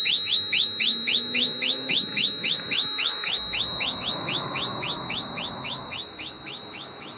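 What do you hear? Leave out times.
A short screech and a bang.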